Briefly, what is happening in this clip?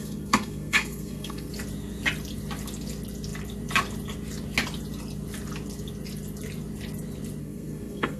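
Scattered light clicks and taps of a utensil against a ceramic bowl as spiced dried-apple pie filling is stirred.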